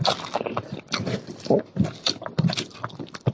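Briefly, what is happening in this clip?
Close-miked eating of chicken curry and rice by hand.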